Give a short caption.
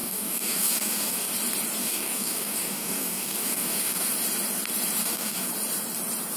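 Pyrotechnic white-smoke charge burning with a steady rushing noise.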